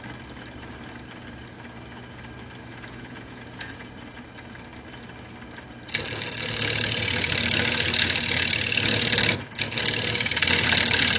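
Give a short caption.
Wood lathe switched on and running with a steady motor hum.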